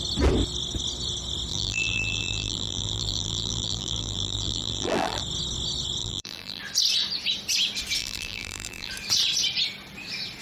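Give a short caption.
Small electric DC motor of a homemade toy tractor whirring steadily as it drives, with two sharp knocks during a higher-pitched stretch after a cut.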